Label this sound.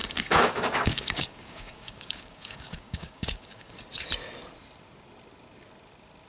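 plastic packaging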